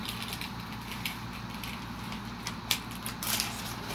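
Hobby knife blade drawn through a thin printed balsa sheet: faint scratchy cutting strokes, then a few louder short crackles and scrapes near the end.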